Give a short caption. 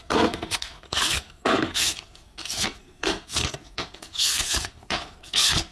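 Phone unboxing: cardboard and plastic packaging being torn, slid and handled in a quick run of scrapes, crinkles and taps.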